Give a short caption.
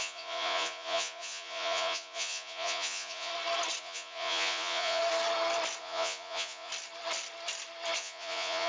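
Mini excavator's hydraulic breaker hammering a concrete floor: rapid, uneven runs of chisel strikes over a steady hum from the machine.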